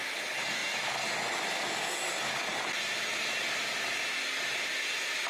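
Electric mixer running steadily, beating an egg into creamed butter and sugar for muffin batter.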